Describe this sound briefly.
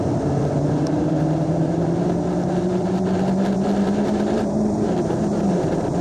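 Honda Civic Si engine heard from inside the cabin while lapping a racetrack, with road and wind noise.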